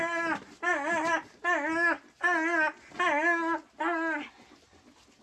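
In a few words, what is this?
puppy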